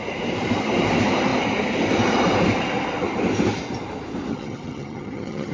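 Argo Wilis passenger train's coaches running past at speed, wheels on the rails. The sound is loudest in the first few seconds, then fades as the end of the train moves away.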